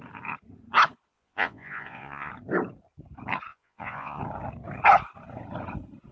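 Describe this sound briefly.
Pit bull–type dogs growling in play as they tug on a rope, in rough, uneven stretches with a few short sharp barks.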